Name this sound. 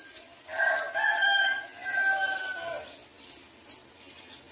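bird chicks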